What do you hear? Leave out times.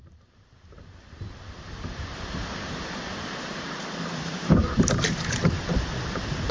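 Steady wind and water noise around a fishing kayak.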